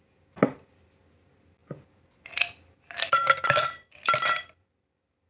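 A drinking glass set down on a table with a knock, then ice cubes dropped into the tall glass, clinking and rattling against it in a few quick clatters over about two seconds.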